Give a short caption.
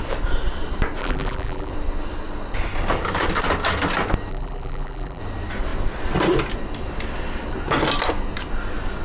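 Computer hardware being handled: a series of knocks and clatters from parts and a metal PC case, over a steady low rumble.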